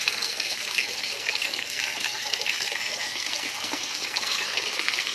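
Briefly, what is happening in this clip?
Water trickling steadily into a fish pond, an even splashing hiss with no breaks.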